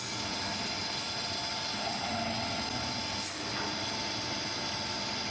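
Jumbo roll paper log saw with a 1-metre circular blade running: a steady machine hum with a high steady tone over it, and a few faint clicks.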